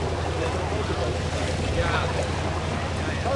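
A steady low hum with faint voices in the background.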